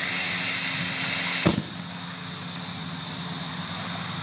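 Five grams of unconfined flash powder going off in a single sharp, loud bang about one and a half seconds in, over steady outdoor background noise.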